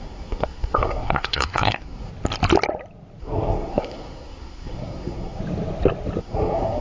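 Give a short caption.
Underwater water noise around a camera housing.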